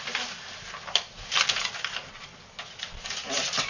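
Paper rustling and crinkling in quick irregular bursts as a child pulls paper out of an opened present. There is one sharp tick about a second in.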